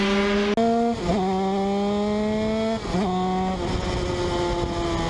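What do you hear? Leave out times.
TM 125cc two-stroke shifter kart engine at racing speed, heard onboard.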